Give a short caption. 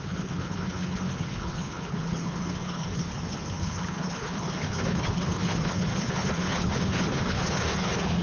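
Land Rover Series 4x4 engine running at low revs as the truck crawls over railway tracks, growing louder as it comes up close.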